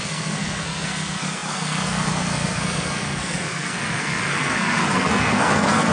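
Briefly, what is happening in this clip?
Road traffic running steadily.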